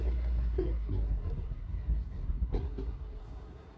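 A steady low rumble with a few light knocks, like handling noise on a phone recording. It fades near the end.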